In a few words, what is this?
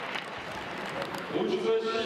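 applause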